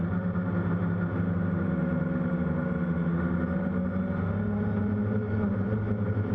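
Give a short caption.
F330 quadcopter's motors and propellers humming steadily, heard from the camera on board, the pitch shifting up and down as it manoeuvres.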